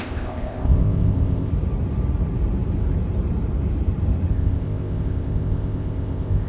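Steady low rumble of background noise in a large terminal hall, with a brief paper rustle at the very start.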